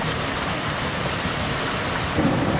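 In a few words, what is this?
stream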